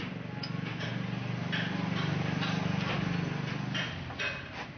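A low engine drone swells and fades over the first four seconds, like a motor vehicle passing. Then come several sharp metallic clinks near the end as a box wrench works the bolts on a truck's axle housing.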